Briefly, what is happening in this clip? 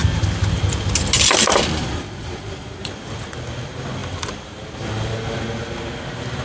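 Bonsai wire being drawn off a loose coil and wrapped around a ficus branch by hand: light metallic jangling and rustling of the wire.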